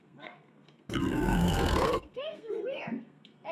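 A loud, drawn-out human burp lasting a little over a second, starting about a second in, followed by a brief voice.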